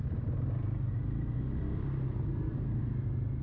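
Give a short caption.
Quad bike's single-cylinder engine running steadily at low trail speed.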